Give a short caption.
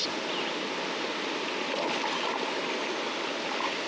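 Mountain trout stream running, a steady rush of water.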